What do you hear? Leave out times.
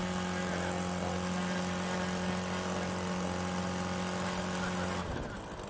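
A.P.E. 25cc four-stroke flat-twin rotary-valve model engine, freshly rebuilt and not yet fully run in, running on a test bench driving a 17x8 propeller at a steady, even pitch.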